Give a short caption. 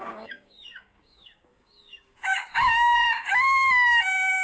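Flock of hens clucking steadily.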